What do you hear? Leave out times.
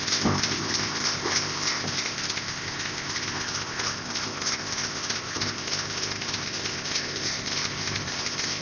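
KAMA Profold 74 folding and gluing machine running, its belts and rollers carrying paper blanks through: a steady mechanical din with a fast, even clicking.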